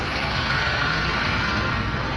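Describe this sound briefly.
Steady low rumble of idling vehicle engines mixed with road traffic noise.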